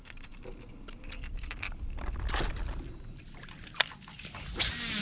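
Small clicks and rustles of fishing line and a lure being handled while the lure is tied on, then a baitcasting rod and reel being handled. A steady low rumble runs underneath, and there is a brief hiss about four and a half seconds in.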